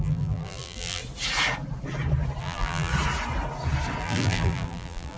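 A man blowing up a balloon by mouth, his breath puffing into it, then one sharp loud bang about four seconds in. A steady low hum runs underneath.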